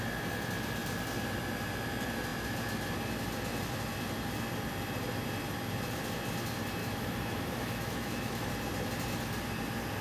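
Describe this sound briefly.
Steady whirring hum of running equipment.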